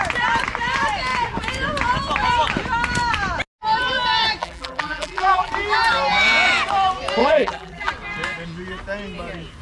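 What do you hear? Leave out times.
Crowd at a youth baseball game: many overlapping voices of children and adults shouting and chanting from the sidelines.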